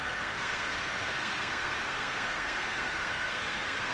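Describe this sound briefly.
Onboard audio of a Caipirinha 2 flying-wing FPV drone in cruise: the steady whine of its electric motor and propeller over rushing wind noise, the whine's pitch drifting slightly.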